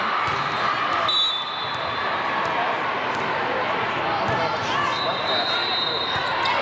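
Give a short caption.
A volleyball being served, passed and hit during a rally, with sharp ball impacts amid players' and spectators' voices and short high squeaks, echoing in a large gym.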